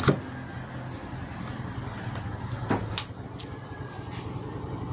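Two sharp clicks about three seconds apart, the first one the loudest, over a steady low background hum.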